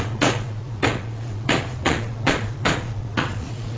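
Chalk striking a blackboard as characters are written: about eight sharp, short taps at uneven intervals, over a steady low hum.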